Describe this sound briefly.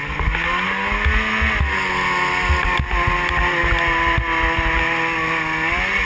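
Snowmobile engine running under the rider, its pitch climbing and falling again and again as the throttle is opened and eased off.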